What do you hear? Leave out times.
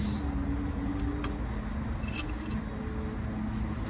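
Small metal clicks and taps of hand tools at a car's front brake, with a screwdriver wedged against the brake disc, over a steady background rumble.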